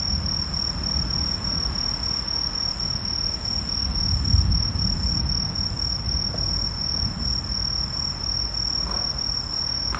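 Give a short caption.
Insects trilling in one steady, high-pitched note.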